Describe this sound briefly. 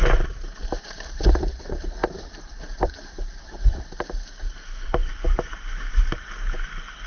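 Wind rumbling and buffeting on a microphone, with many short knocks and thumps.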